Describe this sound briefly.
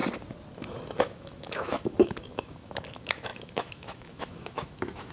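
Close-miked chewing and wet mouth sounds of a person eating a soft cream-layered persimmon crêpe cake, with many sharp irregular clicks and smacks.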